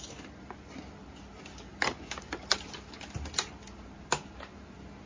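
Sharp clicks and taps from things being handled on a kitchen counter, a handful of louder ones between about two and four and a half seconds in.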